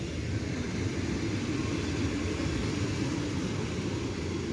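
Train of passenger coaches rolling past slowly on a shunting move, hauled by an SM42 'Stonka' diesel shunting locomotive: a steady rumble of wheels and the engine.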